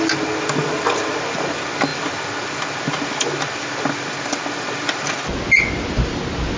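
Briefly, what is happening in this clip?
Hands pressing and smoothing a taped paper calendar against a wall: light paper rustling with scattered small taps.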